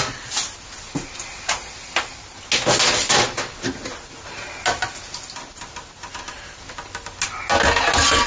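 Scattered light clicks and knocks of kitchen items being handled on a counter, with a louder cluster about three seconds in and a busier clatter near the end.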